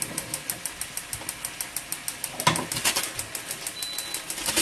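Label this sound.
clicking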